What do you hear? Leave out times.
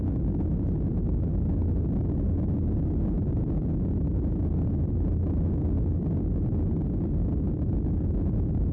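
Boeing 737 airliner climbing after takeoff, heard inside the cabin: a loud, steady, low rumble of jet engines and rushing air.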